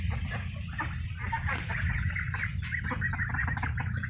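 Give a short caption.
A flock of white domestic ducks calling with many short, repeated quacks over a steady low rumble.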